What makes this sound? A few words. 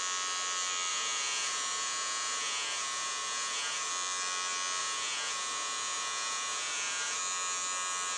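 hair trimmer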